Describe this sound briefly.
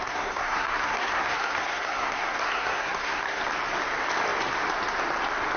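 An audience applauding, starting suddenly and holding steady.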